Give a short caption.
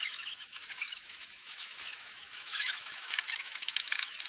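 Clear plastic packing wrap crinkling and rustling irregularly as it is pulled off and handled.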